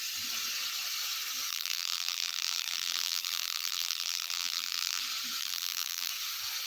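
Potato pieces sizzling steadily in hot oil in a steel kadai as they are lightly fried.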